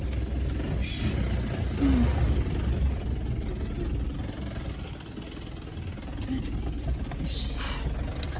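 Vehicle engine and road noise, a steady low rumble, with two brief hissing swishes, one about a second in and one near the end.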